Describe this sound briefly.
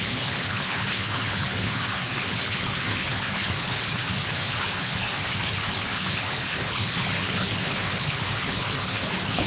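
Battered chicken pieces deep-frying in a large stainless-steel fryer of hot oil: a steady, loud sizzle and bubbling like heavy rain.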